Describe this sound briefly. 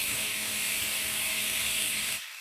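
TIG welding arc on carbon steel pipe during a fill pass at 140 amps.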